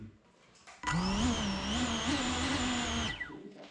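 A GEPRC Cinelog35 cinewhoop's brushless motors and ducted props jump to idle speed on arming, with the drone still on the floor. They run with a loud, slightly wavering whine for about two seconds, then spin down with a falling pitch.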